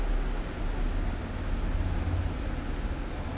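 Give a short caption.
Diesel bus engines idling: a steady low rumble.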